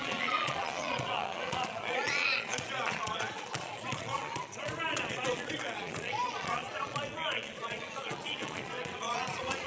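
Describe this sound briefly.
Indistinct chatter and calls of young children and adults mixed with basketballs bouncing on a hardwood gym floor, a steady scatter of sharp bounces under the voices.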